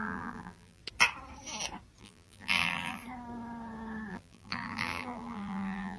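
Long-haired gray cat meowing in long, drawn-out calls held at a steady pitch: a short one about a second in, then two longer ones.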